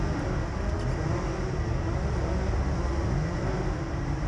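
Rotax Max Junior 125cc two-stroke kart engines idling, the pitch drifting up and down as the revs waver.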